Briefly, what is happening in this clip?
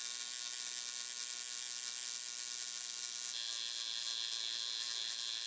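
Electric tattoo machine buzzing steadily as it inks the skin, its pitch shifting a few times.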